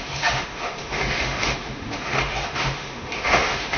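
Half a lemon twisted back and forth by hand on a small plastic citrus reamer: a series of irregular rubbing, squishing strokes as the lemon is juiced.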